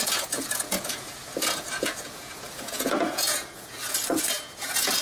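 Light metallic clicking and scraping as a coiled spring-like fish wire is unthreaded by hand from a bolt held in locking pliers against a steel truck frame: a string of irregular short clicks.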